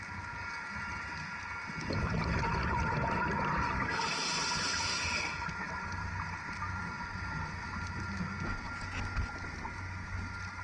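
Underwater sound through a camera housing: a scuba diver's exhaled breath bubbling out about one and a half seconds in, then a short hiss of the regulator, over a steady low rumble.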